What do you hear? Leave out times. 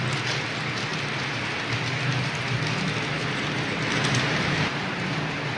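H0-scale model freight train of gravel wagons rolling along the layout's track.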